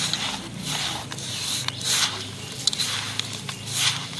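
A hand kneading and squashing damp crushed chocolate biscuit crumbs against a plate, as goat milk is worked in to make a cake mixture. It gives gritty, squishy scraping strokes, about one a second.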